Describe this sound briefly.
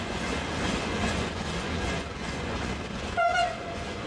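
Siemens ER20CF diesel locomotive hauling a freight train past.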